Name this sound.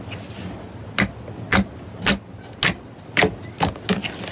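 slime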